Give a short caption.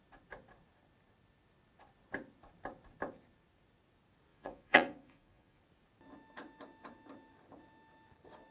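Small metal clicks and taps as a sheet-metal clip nut and hardware are handled and pushed onto a car's steel body panel.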